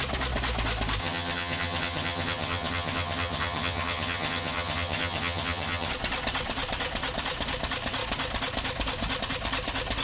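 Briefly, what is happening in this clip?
1942 Lister CS single-cylinder diesel stationary engine running steadily with an even, rapid beat while it drives a K'Nex ball machine.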